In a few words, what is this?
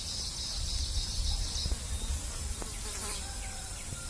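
insect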